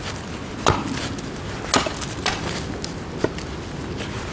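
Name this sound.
axe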